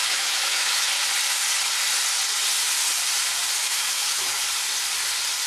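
Onion-tomato masala with tamarind water sizzling in a non-stick frying pan, stirred with a wooden spatula: a steady hiss.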